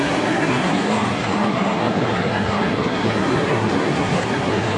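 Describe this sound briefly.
Freight train cars, tank cars and boxcars, rolling past close by: a loud, steady rumble of steel wheels on the rails.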